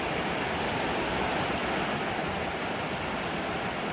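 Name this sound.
rain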